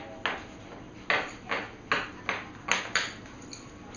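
Irregular metallic clinks and knocks, about two a second, from a stainless steel dog bowl knocking against the bars of a wire dog crate.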